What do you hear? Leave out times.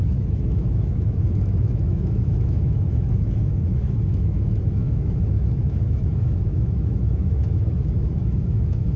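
Airliner cabin noise while climbing through cloud: a steady, loud low rumble of jet engines and rushing air. A thin steady whine comes and goes over it.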